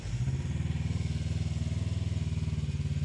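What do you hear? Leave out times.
Polaris RZR XP 1000 side-by-side's twin-cylinder engine running under load at low revs, the revs rising and falling again and again as it crawls up over rock ledges.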